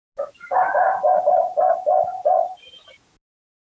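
A faint animal call in the background: a run of about seven short notes of the same pitch, about three a second, that stops after roughly two seconds.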